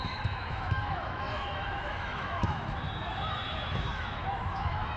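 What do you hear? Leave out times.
Busy din of a volleyball tournament hall with many courts: overlapping voices, repeated ball hits and several short, distant referee whistles, all echoing in the large hall.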